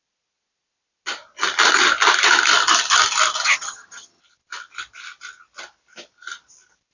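Rubber-band-powered car on 3D-printed plastic paddle wheels running on a wooden floor: a dense clatter of plastic paddles striking and scraping for about two and a half seconds, then separate clicks that come further and further apart as the rubber band runs down.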